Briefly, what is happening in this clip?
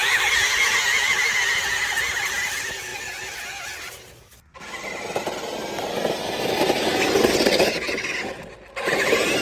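Small electric drive motors and plastic gearbox of a toy 1/10-scale RC truck whining as it drives over snow, grass and wet pavement. The whine swells and fades as it speeds up and turns, and breaks off abruptly several times.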